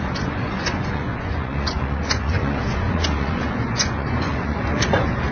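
Close-miked chewing: wet mouth and lip clicks come irregularly, a few each second, over a steady low hum.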